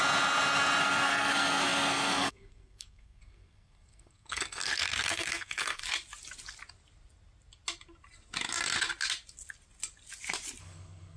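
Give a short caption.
Workshop handling noise of small knocks and clicks over a low hum.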